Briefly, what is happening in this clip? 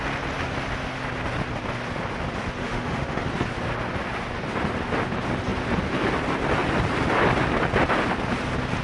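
Heavy wind rush buffeting the microphone of a camera mounted on a sport bike riding at speed, with the engine's low hum underneath, rising and falling a little with the throttle.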